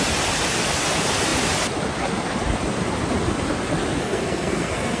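Steady rushing of a glacier-fed waterfall pouring into its plunge pool. About one and a half seconds in, the sound changes abruptly and loses its highest hiss.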